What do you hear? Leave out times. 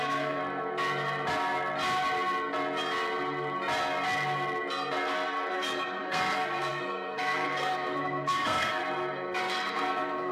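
Several church bells swinging on motor-driven yokes, ringing a continuous loud peal heard close up inside the belfry. The strokes come rapidly and overlap, and each one rings on with many tones.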